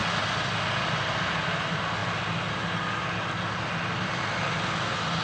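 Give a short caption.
Claas Jaguar 820 forage harvester running under load while chopping maize, a steady engine-and-chopper drone, with the tractor hauling the trailer alongside.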